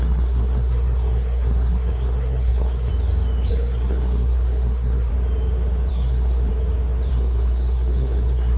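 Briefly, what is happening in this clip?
Steady chorus of forest insects: a continuous high-pitched buzz over a lower droning hum, under a constant low rumble. Brief short chirps come and go throughout.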